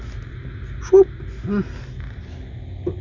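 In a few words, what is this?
man's voice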